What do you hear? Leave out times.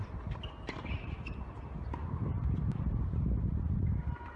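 Tennis ball being served and rallied.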